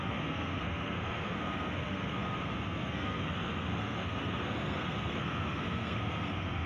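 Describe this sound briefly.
Steady, loud mechanical drone of a car ferry's machinery heard on its vehicle deck: a constant rumbling noise with a thin steady whine above it.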